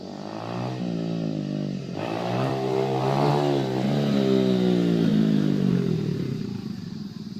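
Honda XR100R dirt bike's small single-cylinder four-stroke engine revving hard as the bike accelerates, its pitch dipping briefly about one and a half seconds in, then climbing again. Near the end it winds down and gets quieter.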